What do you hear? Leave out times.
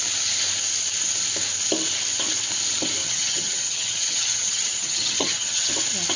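Shrimp frying in hot oil in a wok: a steady, loud sizzle, with a metal spatula stirring against the wok and giving a few short scraping squeaks.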